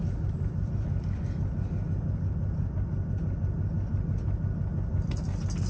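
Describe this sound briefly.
Steady low engine rumble heard inside a converted school bus.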